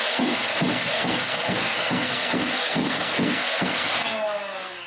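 Nerf Ultra Select blaster's flywheel motors running as it fires a full-auto burst of about ten foam darts, roughly three shots a second. Near the end the firing stops and the motors wind down with a falling whine.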